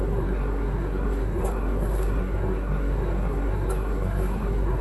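Steady low hum and hiss of room background noise, with a few faint light ticks from small objects being handled around one and a half seconds in and again near four seconds.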